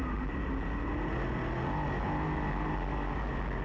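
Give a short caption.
Open-wheel dirt-track race car's engine running, heard from on board the car.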